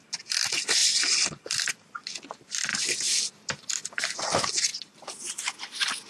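Tape runner laying adhesive onto the back of a die-cut paper piece, heard as a run of short, irregular scraping strokes mixed with paper rustling, stopping near the end.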